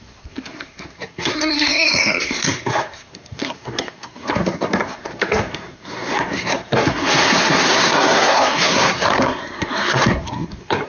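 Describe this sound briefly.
A cardboard toy box being opened and unpacked by hand: scraping and rustling of cardboard and plastic packaging.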